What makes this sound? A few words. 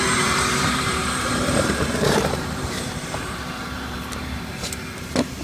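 lifting hook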